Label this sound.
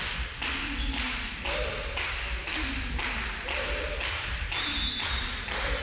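clapping crowd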